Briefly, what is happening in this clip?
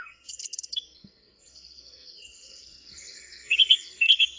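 Songbirds singing.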